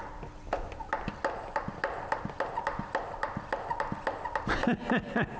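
Hand pump of a garden pressure-sprayer pot being worked to pressurise it, giving a steady clicking of about three strokes a second, with a few short falling squeaks near the end.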